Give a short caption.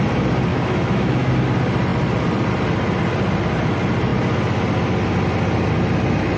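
John Deere 6403 tractor's diesel engine running steadily, heard from the operator's seat.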